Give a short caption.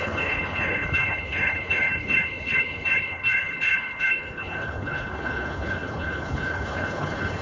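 Diesel locomotive air horns on several passing passenger and freight trains, sounded in a few separate blasts, some dropping in pitch as the train goes by. Between the horns.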